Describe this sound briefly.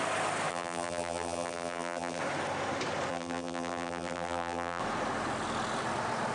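Double-decker bus's diesel engine running as it pulls away and drives past, the engine note changing as it moves off.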